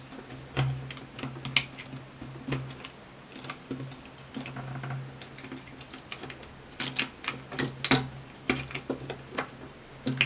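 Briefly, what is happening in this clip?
Irregular small clicks and taps, in two bursts, as fingers press and pry at a mobile phone's plastic front frame and LCD panel to work it loose.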